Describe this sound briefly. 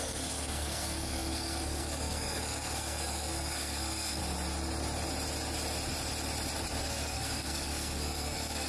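Belt-driven chaff suction blower running steadily: an electric motor spinning the fan that pulls wheat chaff (bhusa) in through a flexible hose, a loud, continuous machine hum and rush of air.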